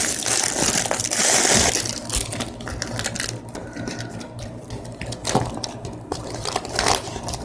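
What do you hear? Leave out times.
A clear plastic bag crinkling and rustling as hands work it open.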